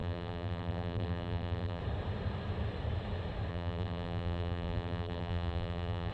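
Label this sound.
freight train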